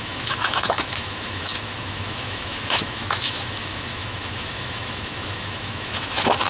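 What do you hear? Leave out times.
Glossy photo prints being handled and flipped one by one: scattered short paper rustles and slides of card.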